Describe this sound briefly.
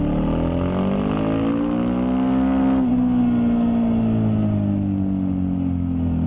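Racing motorcycle engine at full race pace, heard from a camera on the bike's tail. Its pitch climbs hard, drops sharply at each gear change and sweeps down under braking into corners, again and again, over steady wind rush.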